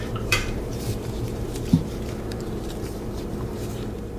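Low steady room hum with a few faint clicks near the start and a soft knock about two seconds in.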